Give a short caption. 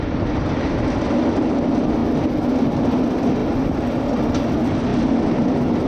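Go-kart's single-cylinder Predator engine, its governor removed, running steadily at speed as the kart drives over gravel: a constant engine drone over the rumble of tyres on loose gravel.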